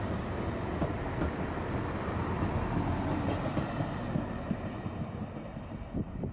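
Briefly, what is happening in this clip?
Siemens Desiro diesel railcar passing close by.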